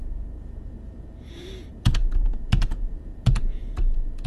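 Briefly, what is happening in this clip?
Computer keyboard keystrokes: a long password typed slowly, one key at a time, in sharp separate clicks at uneven intervals.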